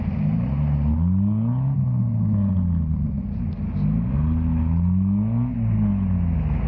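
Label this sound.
car engine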